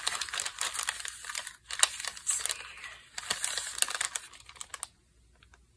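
Paper pieces being handled: rustling and crinkling with many small taps and clicks, stopping abruptly about five seconds in.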